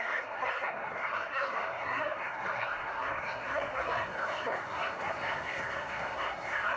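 Many sled dogs yelping and barking at once in a continuous, dense chorus of overlapping high calls: excited teams at a race start, straining to run.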